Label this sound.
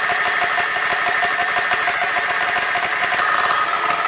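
air compressor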